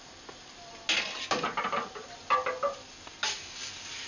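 Cooking utensils knocking and scraping at a hot crepe griddle as a crepe is made: a quick run of clatters and scrapes from about a second in, and one more sharp clatter a little after three seconds, over a faint sizzle of batter.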